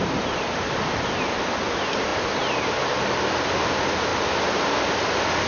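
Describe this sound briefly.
Strong wind rushing through the branches of bare trees: a steady, ocean-like roar.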